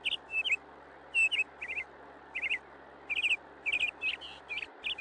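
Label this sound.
bird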